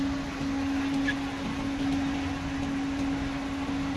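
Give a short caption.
Truck engine running steadily at idle, with a constant hum.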